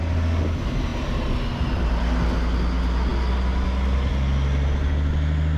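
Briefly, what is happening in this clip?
Diesel big-rig tractor engines pulling loaded curtain-side trailers past, the engine note climbing in steps as the trucks shift up through the gears, over general road traffic.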